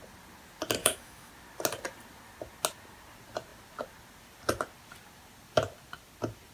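A dog chewing and gnawing, giving about a dozen sharp, irregular clicks spread over several seconds.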